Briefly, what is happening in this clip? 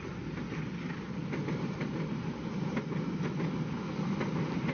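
A diesel-electric locomotive hauling a passenger train approaches, its engine rumble growing louder.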